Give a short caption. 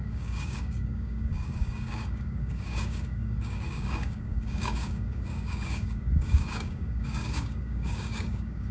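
Old hand air pump being worked by its T-handle.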